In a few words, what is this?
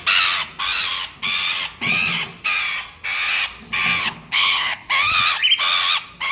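cockatiel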